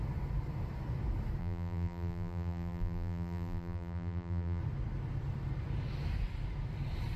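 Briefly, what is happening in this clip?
Car driving on city streets, heard from inside the cabin: a steady low rumble of engine and road noise.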